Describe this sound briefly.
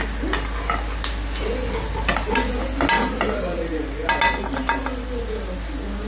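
Shami kebabs sizzling in shallow frying oil in a ceramic-lined pan, with a spatula scraping and clicking against the pan as the kebabs are lifted out.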